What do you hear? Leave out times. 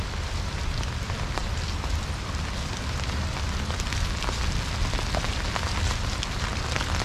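Steady rain pattering, with many small scattered drop ticks over a low steady rumble.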